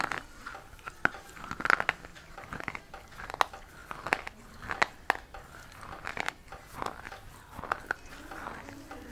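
A person biting and chewing pieces of a baked clay pot: sharp crunches at irregular intervals as the fired clay breaks between the teeth, with softer grinding chews in between.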